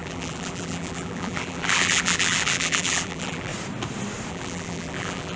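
Paper being rubbed briskly by hand for about a second and a half, starting about one and a half seconds in, as a sheet of scrapbook paper is smoothed down onto cardstock; softer paper handling before and after.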